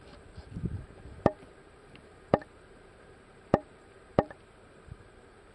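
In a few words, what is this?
footsteps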